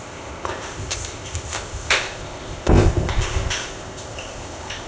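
Light clicks and taps of dishes and kitchen tongs handled on a plastic-covered table, with one loud thump about three seconds in.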